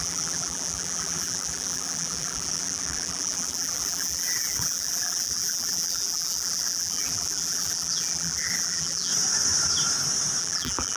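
Steady high-pitched insect chorus outdoors, with faint short bird chirps over it and a few sharp clicks near the end.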